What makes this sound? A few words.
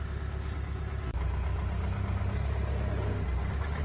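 diesel engine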